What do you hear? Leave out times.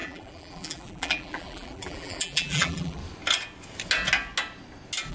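Irregular light metallic clinks and rattles as an axle nut is spun by hand onto the threaded axle of an e-bike rear hub motor, with a metal chain bracelet on the wrist jangling against the parts.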